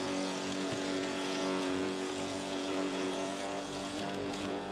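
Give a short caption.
Garden shredder (wood chipper) running with a steady motor whine.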